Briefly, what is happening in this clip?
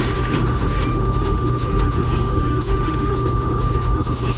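Spice grinder of Montreal steak seasoning being twisted by hand, giving a faint, fast, irregular clicking and crunching as the seasoning is ground.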